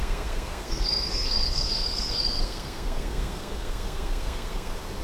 Birds and wind in beech forest.
MixPre3 II with Lom Uši Pro.